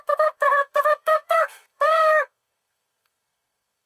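A tune for guessing, played as a quick run of short, squawky pitched notes, about four or five a second, ending on one longer held note about two seconds in.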